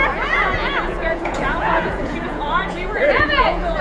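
Several voices calling out and talking over one another during a soccer match, with a sharp knock right at the start.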